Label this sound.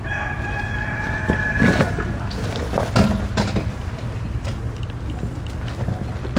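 rooster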